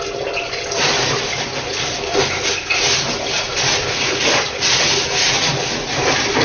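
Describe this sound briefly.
Kitchen water running.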